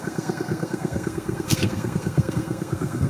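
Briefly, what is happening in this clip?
A small engine running steadily nearby.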